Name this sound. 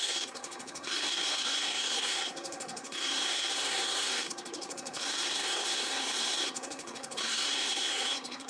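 lapidary wheel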